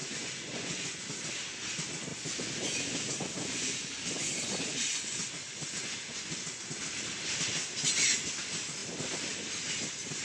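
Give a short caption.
Open gondola wagons of a long, heavy freight train rolling past close by: a steady rumble with wheels clacking over the rail joints.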